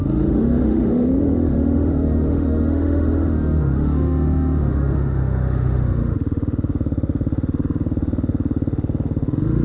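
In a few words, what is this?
motorcycle engine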